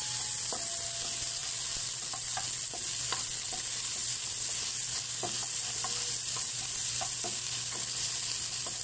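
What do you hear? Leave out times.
Pieces of meat and sliced onion sizzling steadily in a frying pan as they are stir-fried, with light clicks of the utensil against the pan now and then.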